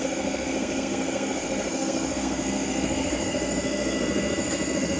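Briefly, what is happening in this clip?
Common-rail diesel injector test bench running with an injector mounted for a full-load delivery test: a loud, steady machine hum with a strong low tone from the bench's motor-driven pump, with a few faint clicks.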